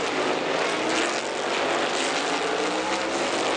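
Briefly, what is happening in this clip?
Several race car engines lapping a road-course corner, revving up again and again in rising sweeps as the cars accelerate out of the turn and pass one another.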